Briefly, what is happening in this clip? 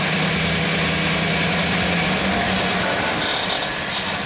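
Chevrolet Silverado 1500 running, heard from under the truck at the front control arm.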